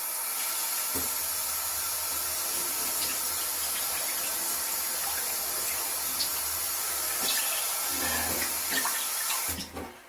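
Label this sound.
water tap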